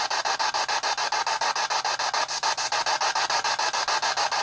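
P-SB7 Spirit Box radio sweeping rapidly through stations: a steady stutter of radio static chopped into short bursts about ten times a second.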